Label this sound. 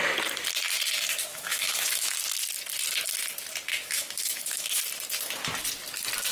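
plastic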